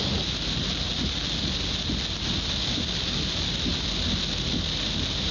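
Heavy rain pouring steadily on a van while it drives, heard inside the cabin: an even hiss over a low rumble.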